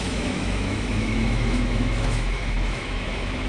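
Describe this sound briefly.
Street traffic.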